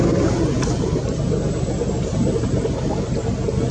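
A boat engine idling steadily, with one brief click about a second in.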